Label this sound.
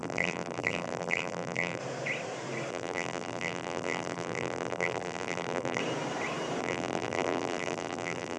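helicopter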